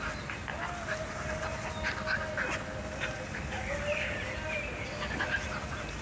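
Two puppies at play, a Sheltie and a Bolonka: faint whining and small squeaky growling noises, with scattered light scuffles.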